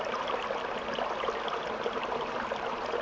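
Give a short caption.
Small rocky waterfall on a mountain stream, water running steadily over the rocks.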